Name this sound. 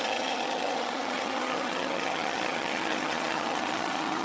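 generator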